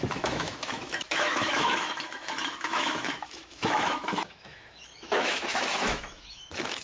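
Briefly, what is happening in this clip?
Handling and movement noise: irregular knocks, clicks and rustling clatter as someone moves about and handles things.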